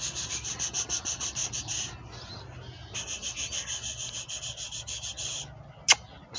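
Bully kutta dog panting rapidly and evenly, in two runs with a short pause between them. A single sharp click comes near the end.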